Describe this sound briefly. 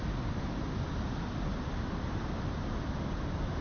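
Waterfall and whitewater rapids rushing through a narrow rock gorge: a loud, steady rush of water.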